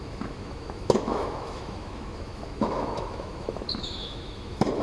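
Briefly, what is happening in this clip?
Tennis rally.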